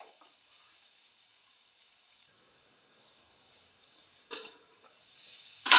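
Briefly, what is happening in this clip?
Wooden spatula stirring and scraping a thick mushroom-and-pea curry around a stainless steel kadai over a faint sizzle.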